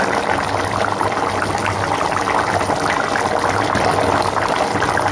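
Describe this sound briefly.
Pot of tofu in a spiced broth at a steady rolling boil: a continuous dense crackle of small bubbles popping.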